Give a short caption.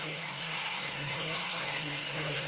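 Stihl 461 chainsaw, a single-cylinder two-stroke, running at full throttle while making the felling back cut through a standing tree.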